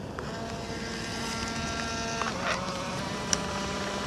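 Fujifilm instax mini 90 instant camera's motor whirring as it drives the exposed print out, starting just after a shutter click. Its pitch steps a little lower about halfway through, with a short click near the end.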